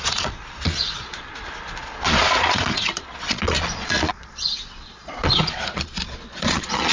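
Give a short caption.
Cedar shakes and a wall vent cap being handled and fitted against the wall.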